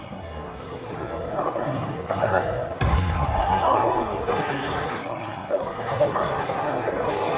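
Basketball bouncing on a hardwood gym floor, with a loud thud about two and a half seconds in, under steady overlapping talk from players and spectators in the echoing gym. A few brief high squeaks come through.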